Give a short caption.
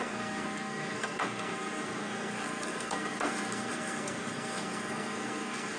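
Small hardware handled by hand on a side-by-side's door: scattered sharp clicks and clinks of bolts and parts against the door panel.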